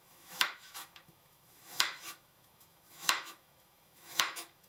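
Kitchen knife slicing through a peeled burdock root and striking a cutting board: four separate cuts, about one every second and a quarter.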